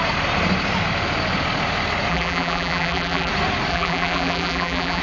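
Fire department tanker truck's engine running steadily as the heavy truck rolls slowly past close by.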